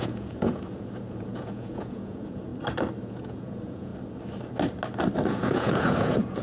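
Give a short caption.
A cardboard shipping box being handled and cut open with a knife: scattered knocks of the box being turned and set down, with scraping and ripping as the blade goes through the packing tape and the flaps are pulled back.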